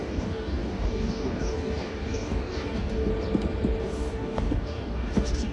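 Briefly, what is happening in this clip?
Distant jet airliner engines running with a steady hum, over a low, uneven rumble, with short high bird chirps all through.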